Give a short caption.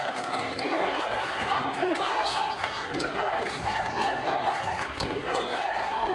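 Basketball dribbled and bouncing on a gym's hardwood floor during live play, with many short knocks, over a steady din of indistinct voices from players and crowd echoing in the large hall.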